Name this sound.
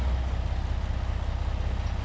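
tractor engine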